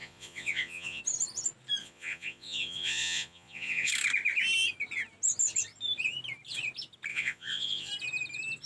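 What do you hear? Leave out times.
Hill blue flycatcher (tledekan gunung) singing: a long, fast run of varied high whistled phrases and twittering trills with few pauses.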